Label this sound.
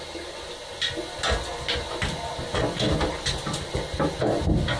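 cat claws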